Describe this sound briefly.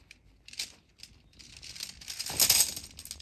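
A tent being unpacked and laid out: nylon fabric rustling and crinkling, with many small sharp clicks and clinks of tent hardware.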